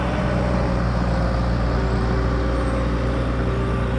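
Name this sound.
skid-steer loader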